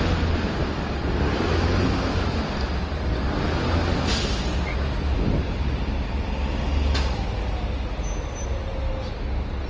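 Neoplan shuttle bus running and rolling slowly, a steady low engine rumble under road and body noise, with two short hisses about four and a half and seven seconds in.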